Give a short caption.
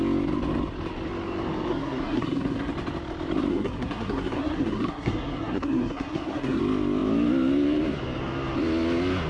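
Motorcycle engine being ridden, revving up and falling back again and again through the gears.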